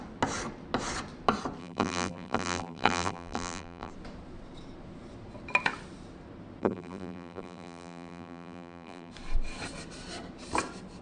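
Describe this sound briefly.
Spokeshave shaving a turned wooden stool leg.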